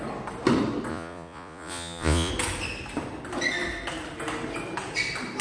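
Three sharp hits, about a second and a half or more apart, the middle one loudest. Between them come several short, high squeaks.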